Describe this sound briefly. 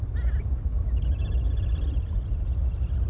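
Outdoor wetland ambience.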